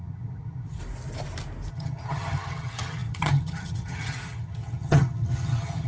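A large hardcover sound book being closed and turned over on a wooden table by a gloved hand: rustling of hand and cover, a knock about three seconds in and a louder knock about two seconds later as the book is set down. A low steady hum runs underneath.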